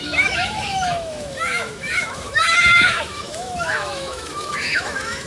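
Children's voices at play: high-pitched shouts and calls, no clear words, with a couple of long falling vocal slides.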